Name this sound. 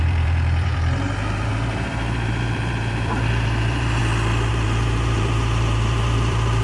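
backhoe loader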